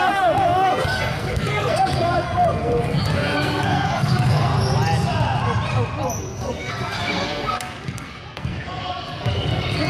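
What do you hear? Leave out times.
A youth basketball game in a gym: a basketball bouncing on the hardwood court and players running, under a steady background of spectators' and players' voices, echoing in the large hall.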